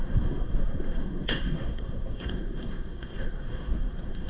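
A fork mixing and mashing a thick banana and oat mixture on a plate: soft squishing with light clicks of the fork on the plate, and one sharper click about one and a half seconds in.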